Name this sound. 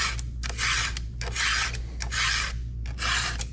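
chainsaw file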